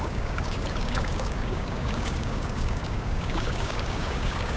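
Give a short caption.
Creek water running steadily over a streambed, an even rushing noise with a heavy low rumble.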